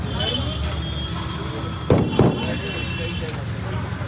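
Steady low street-traffic hum with a thin high whine over it. Two sharp knocks about a third of a second apart come midway, as marinated chicken is packed into a green bamboo tube.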